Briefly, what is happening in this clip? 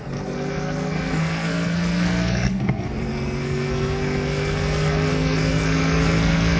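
Cars racing at highway speed.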